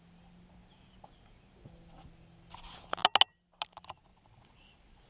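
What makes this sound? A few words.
fishing gear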